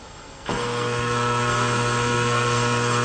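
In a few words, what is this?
ultrasonic horn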